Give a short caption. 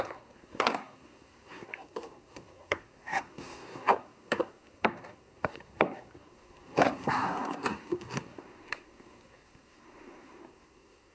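Hand tools and plastic engine-bay parts clicking, knocking and scraping as Torx screws are backed out and a plastic piece is worked loose. Irregular sharp clicks.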